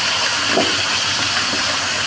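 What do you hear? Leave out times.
Raw beef heart and kidney pieces sizzling in hot oil in a metal kadhai, freshly added on top of fried onions: a steady hiss that slowly eases.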